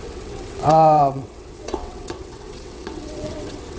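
Onions and cumin seed sizzling as they fry and caramelize in olive oil in a pot, with a spoon stirring and scraping and a couple of sharp taps on the pot. About a second in, a short vocal sound from a person is the loudest thing.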